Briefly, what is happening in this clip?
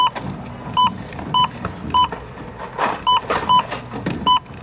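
Supermarket checkout barcode scanner beeping again and again as items are passed over it.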